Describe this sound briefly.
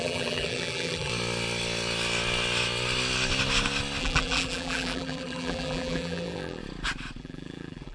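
125cc dirt bike's engine running steadily while the bike lies fallen on the trail.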